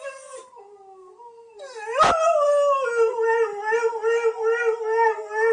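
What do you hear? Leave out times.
Greyhound howling.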